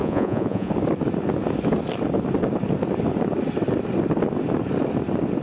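Wind buffeting the microphone of a phone mounted on a moving bicycle's handlebars: a loud, steady rushing noise, peppered with many small ticks and rattles from the ride over the asphalt.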